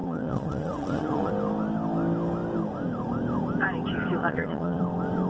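Emergency vehicle siren in rapid yelp, about three rise-and-fall cycles a second, heard from inside the responding vehicle's cab. Underneath, a steady vehicle hum drops in pitch about two and a half seconds in.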